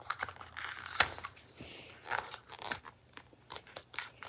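Small gift package being opened by hand: irregular crinkling and tearing of the wrapping with scattered clicks, and one sharper snap about a second in.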